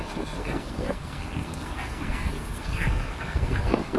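A dog close to the microphone, moving and breathing, over a low rumble of wind on the microphone.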